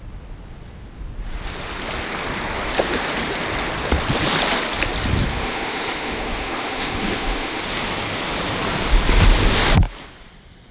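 River water rushing and splashing around a kayak as it is paddled, quiet at first and then louder as the boat runs into whitewater rapids. A single sharp knock comes near the end, and the sound cuts off abruptly.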